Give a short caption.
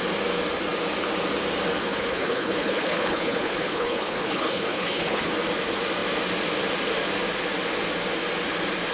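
Handheld hair dryer running steadily, a constant whir of fan and rushing air.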